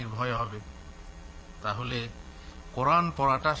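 Steady electrical mains hum on the recording, under a man's voice speaking in short phrases into a microphone.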